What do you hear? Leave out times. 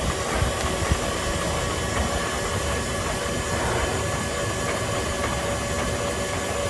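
Electric motor of a 2007 Keystone Montana fifth wheel's landing gear running steadily, driving the freshly greased leg down its screw with an even hum and a few steady tones. It runs smoothly, with no binding.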